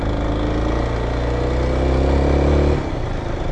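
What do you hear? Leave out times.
Kawasaki KLX dual-sport motorcycle's single-cylinder four-stroke engine pulling away, its pitch rising slowly under throttle.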